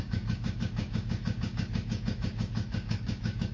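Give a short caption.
1984 Honda Shadow 700's V-twin engine running steadily with a fast, even pulsing beat.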